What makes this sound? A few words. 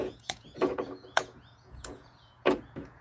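hand tool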